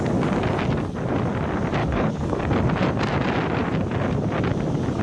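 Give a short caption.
Heavy storm surf breaking over rock breakwaters and a shingle beach, a loud, continuous rush that swells and eases, with strong wind buffeting the microphone.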